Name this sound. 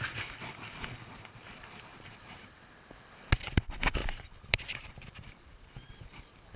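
waves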